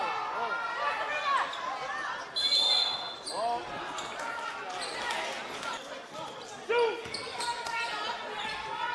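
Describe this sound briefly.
A basketball dribbling and bouncing on a gym's hardwood floor, echoing in a large hall.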